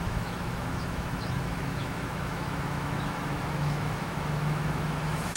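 Street traffic heard as a steady low engine hum, with a few faint bird chirps. Near the end the sound jumps suddenly to much louder, hissing street traffic noise.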